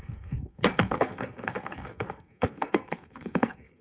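A cat toy being whisked rapidly around during play: a quick, irregular run of rattling, jangling clicks.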